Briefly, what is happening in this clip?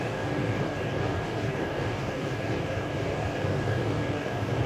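Steady background hiss, even and unchanging, with a faint high steady whine running through it.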